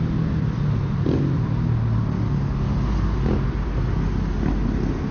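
Street traffic: car and motorcycle engines running close by, with cars driving past.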